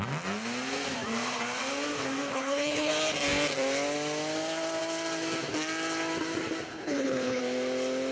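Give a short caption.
Hillclimb race cars, one after another, accelerating hard up a mountain road. Each engine's pitch climbs as it revs out and drops back at each gear change.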